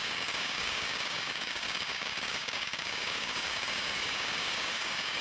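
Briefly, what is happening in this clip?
Refiner's Fire consumer firework fountain spraying sparks with dense, loud crackling.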